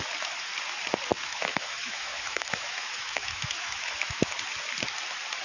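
Heavy rain falling steadily, an even hiss with many separate drop strikes standing out through it.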